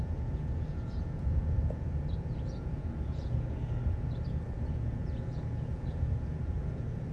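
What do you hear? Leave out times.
Outdoor ambience: a steady low rumble, likely wind on the microphone, with small birds chirping briefly here and there.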